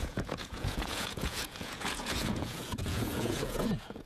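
Cardboard shipping boxes being handled and shifted: cardboard scraping and crackling, with scattered knocks.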